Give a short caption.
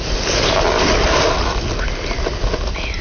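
Water swishing and light splashing around a landing net held in lake water as a smallmouth bass is released.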